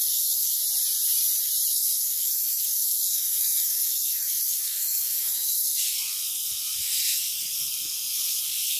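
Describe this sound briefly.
Paint being sprayed onto metal jack parts: a steady hiss.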